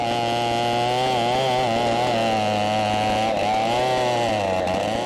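Large 070-type two-stroke chainsaw running at high speed while cutting a felled coconut palm trunk, its engine note wavering up and down with the load. The sound cuts off suddenly near the end.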